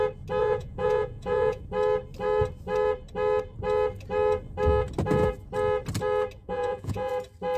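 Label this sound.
car horn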